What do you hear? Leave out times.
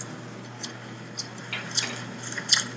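Runs of quick, light clicks in irregular bursts, with short pauses between, over a steady low hum.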